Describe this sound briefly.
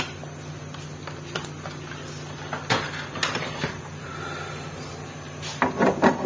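A metal spoon clinks and knocks against a small frying pan holding oil, cumin seeds and whole dried red chillies for a tadka.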